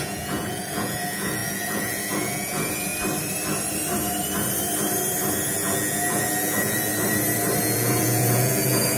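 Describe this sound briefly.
Front-loading washing machine's motor whining and rising steadily in pitch and loudness as the drum speeds up.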